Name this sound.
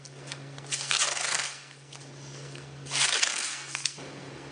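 sander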